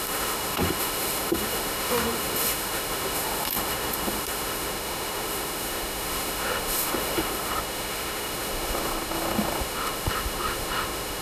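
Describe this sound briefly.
Honeybees humming steadily over an open hive, with a few sharp clicks and knocks of a metal hive tool prying wooden frames loose.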